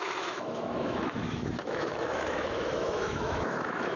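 Skateboard wheels rolling over rough asphalt: a steady rolling noise, broken by a few sharp clicks.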